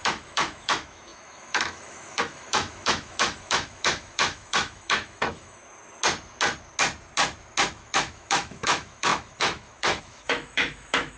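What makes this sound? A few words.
hammer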